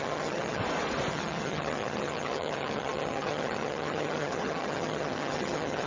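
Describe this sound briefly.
Rough, stormy sea surf in strong wind: a steady, even rush of breaking waves, with no single crash standing out.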